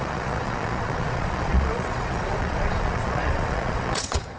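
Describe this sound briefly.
Steady wind on the microphone.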